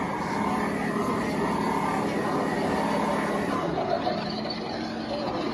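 Radio-controlled scale model tank running: a steady motor hum with a whine on top, easing off about three and a half seconds in, over the murmur of a crowd.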